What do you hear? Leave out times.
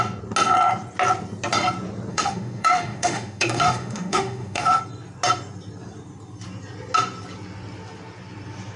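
Metal ladle knocking and clinking against a nonstick kadai while whole spices are stirred in oil for tempering.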